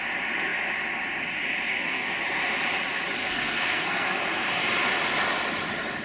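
A multirotor camera drone's propellers whirring steadily, a hissy buzz with a faint steady hum in it.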